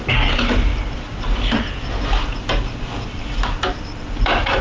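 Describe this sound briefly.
Bare feet stepping down an open wooden staircase: a series of irregular soft knocks and taps.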